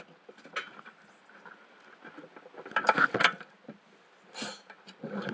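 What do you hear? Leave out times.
Irregular knocks and rubbing against the housing of a head-mounted underwater camera.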